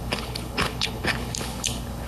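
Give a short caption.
Close-up chewing of candy-coated Peanut Butter M&M's.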